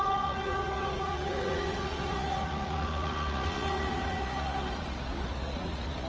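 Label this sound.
road traffic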